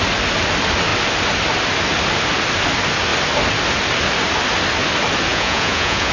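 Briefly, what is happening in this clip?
Steady rain falling, an even hiss that holds at one level throughout.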